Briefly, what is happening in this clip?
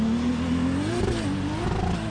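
An off-road SUV's engine revving hard on a sand-dune climb.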